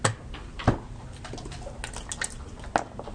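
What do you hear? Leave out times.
Backgammon checkers clacking down on the board as a move is played, including a hit that sends a red checker to the bar. Several sharp clicks.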